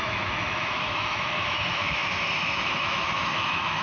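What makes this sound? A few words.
jet airliner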